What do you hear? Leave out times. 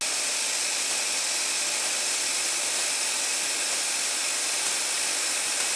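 Steady hiss and hum of an industrial sheet-cutting machine running, with a rotary blade slitting a moving sheet.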